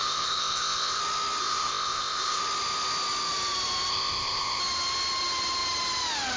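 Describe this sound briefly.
FPV quadcopter's brushless motors and propellers whining steadily over a rushing hiss, picked up by a camera on the drone itself.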